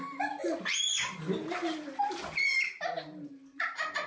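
A boy shrieking and laughing at the cold of icy bathwater: high squeals about one and two and a half seconds in, then a quick burst of laughter near the end.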